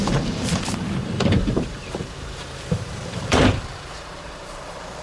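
Car door heard from inside the cabin: shuffling and clicks as the driver climbs out, then the driver's door slammed shut with one loud thud about three and a half seconds in.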